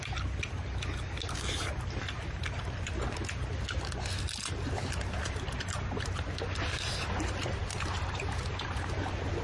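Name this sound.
shell cracking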